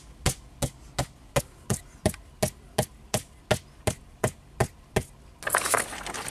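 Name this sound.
hand tool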